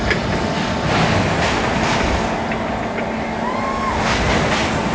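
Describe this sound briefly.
Steel roller coaster train running along its track.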